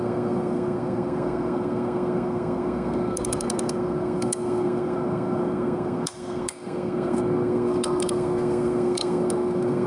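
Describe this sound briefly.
Ratchet wrench clicking in short quick runs as the injector hold-down screw on a Cummins ISX head is torqued down, drawing the injector into its seat. A few scattered sharp metal clicks and knocks, over a steady hum.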